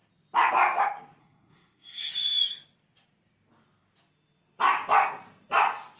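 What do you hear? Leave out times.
Pug barking in short bursts.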